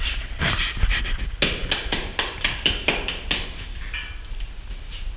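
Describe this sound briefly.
Gloved hand working cement-sand plaster: scooping it from a bucket and rubbing it onto a brick wall.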